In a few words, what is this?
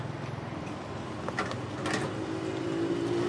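vehicle engine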